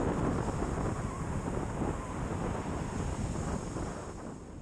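Wind buffeting the microphone over the rush of surf breaking on the shore, louder at first and easing near the end.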